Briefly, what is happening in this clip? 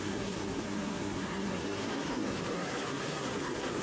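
Dr. Schutz SRP2 floor machine running with a grey pad, sanding down the polyurethane coating of a resilient floor.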